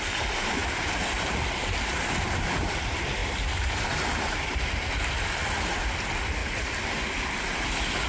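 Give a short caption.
Wind buffeting the microphone in a steady low rumble, over wind-driven waves lapping at a reservoir shoreline.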